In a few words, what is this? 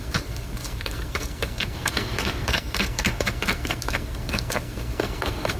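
foam brush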